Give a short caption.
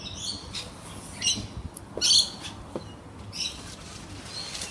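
Birds chirping.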